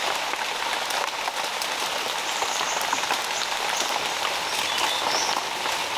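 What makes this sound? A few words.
rain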